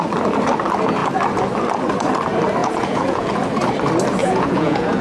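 Hooves of several Camargue horses clip-clopping on asphalt as a group walks past, an irregular clatter of many hoofbeats.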